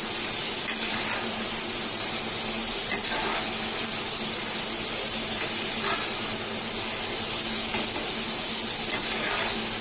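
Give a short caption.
Soaked chana dal deep-frying in hot oil in a metal kadhai: a steady sizzle as the wet lentils cook toward crisp. A perforated steel spoon stirs and scrapes through the pan now and then.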